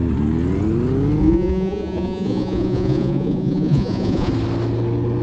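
Superbike engine accelerating, its pitch rising steadily for about four seconds, then dropping sharply and running steady.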